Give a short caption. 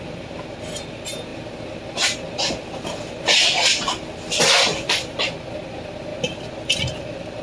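Steel chef knife blade on a sharpening whetstone during finish sharpening: a series of short scrapes and clicks.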